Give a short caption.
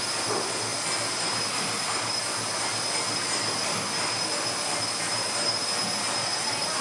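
ST Cervia steam tug's 1000-plus-horsepower steam engine turning over on steam piped from a boiler on the quayside. It makes a steady, dense mechanical din with a constant high-pitched whine over it.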